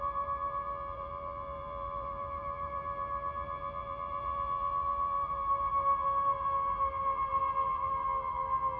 1er mercredi du mois
Couple ORTF DPA 4022 +Rycotte windjammer + SONOSAX + R4 PRO
La Rochelle, France